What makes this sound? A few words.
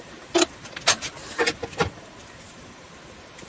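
lathe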